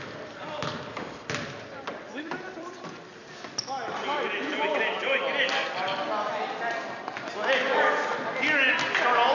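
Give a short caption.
A basketball bouncing on a hardwood gym floor, with sharp repeated thuds, amid the chatter of spectators and players echoing in the gymnasium.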